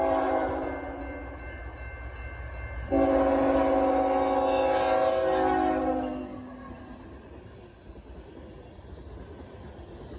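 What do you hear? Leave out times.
GE ET44AC freight locomotive's air horn sounding the grade-crossing signal of four chords: long, long, short, long. A crossing bell rings steadily under the first three.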